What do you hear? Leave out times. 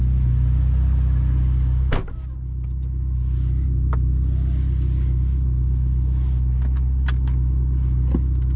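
Ferrari 488 GTB's twin-turbo V8 with a Capristo exhaust, heard from inside the cabin.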